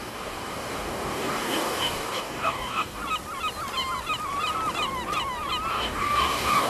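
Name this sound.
geese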